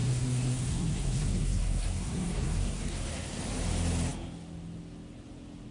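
Touchless car-wash spray jets hissing against the van's body and windows, heard from inside the cabin, over a steady low hum. The spray stops abruptly about two-thirds of the way in, leaving only the lower hum.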